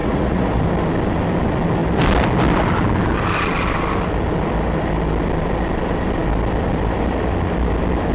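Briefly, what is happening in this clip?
Loud, unvarying road and engine noise of a moving car, picked up by a dashcam inside the cabin.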